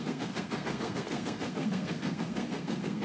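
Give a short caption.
Small steam locomotive running with an open wagon close behind it: a steady, rapid, even rhythm of exhaust chuffs and wheels clattering on the rails, with no break.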